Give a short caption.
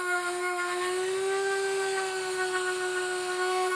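Electric random orbital sander running with a steady hum that slides down as it is switched off.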